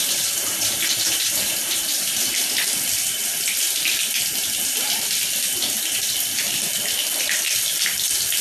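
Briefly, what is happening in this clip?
Shower running steadily in a tiled shower stall, water spraying down onto a wet dog and the floor, a constant hiss with scattered small splashes.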